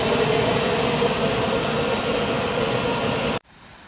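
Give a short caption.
Train passing close by: a loud, steady rumble of wheels on rail with a faint steady tone through it, easing off slightly.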